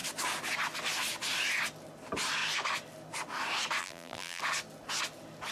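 Brisk rubbing and scraping strokes on a mesh Nike sneaker, in irregular runs with short pauses about one and a half seconds in and near the end.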